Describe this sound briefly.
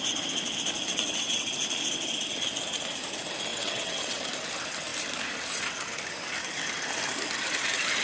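Live-steam Forney model locomotive running along its track with its coach, a steady hiss of steam over rolling noise.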